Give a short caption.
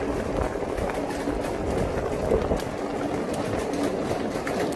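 Steady outdoor background noise, a rumbling hiss with a faint hum that comes and goes and a few light clicks.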